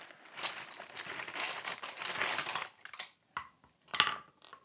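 A plastic bag of shotgun hulls rustling and crinkling for the first few seconds, then a few light knocks as the plastic hulls are set one by one into a wooden loading block.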